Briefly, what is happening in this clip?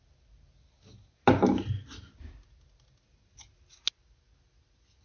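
Small handling noises at a wooden workbench as a super glue bottle and a folded piece of paper holding baking soda are picked up and set down.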